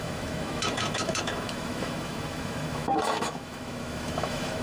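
A metal utensil clinking and scraping against a cast iron pot while batter is spread. There are several quick light clinks about a second in, then a louder clank that rings briefly about three seconds in.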